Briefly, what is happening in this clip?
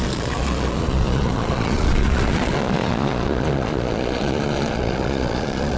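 Wind buffeting the microphone, with a low rumble, over the steady wash of surf.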